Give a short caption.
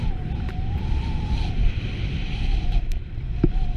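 Snowboard sliding and carving down a snow slope, with wind rushing over the camera microphone.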